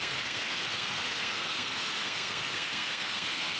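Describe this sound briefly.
Several long hanging strings of firecrackers burning down together: a very loud, dense crackle in which the single bangs merge into one steady rattle, unbroken throughout.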